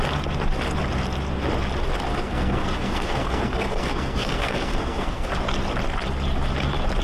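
Lifted Nissan R50 Pathfinder's engine running steadily as it crawls up a steep rock trail, with rocks crunching and knocking under the tyres now and then.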